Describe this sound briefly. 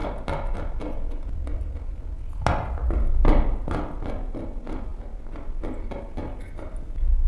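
Sticks of white chalk being bitten and chewed.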